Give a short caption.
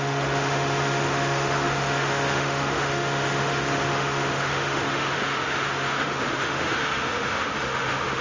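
Vehicle engine running steadily at cruising speed, a constant hum that holds one pitch, with wind and road noise over it.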